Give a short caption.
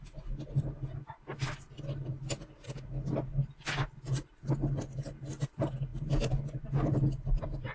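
Small metal construction-kit strips and parts clicking and rattling as they are handled and fitted together by hand, in many short irregular clicks, over a steady low hum.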